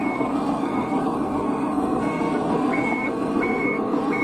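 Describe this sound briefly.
A scale RC dump truck runs with a steady engine-like drone.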